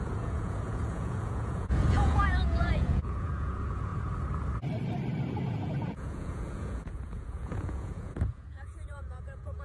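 Road rumble inside a moving car, broken by abrupt edits, with short bursts of a child's voice about two seconds in and again near the end, and a sharp thump shortly after eight seconds.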